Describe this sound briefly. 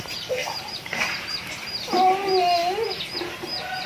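Chickens clucking faintly.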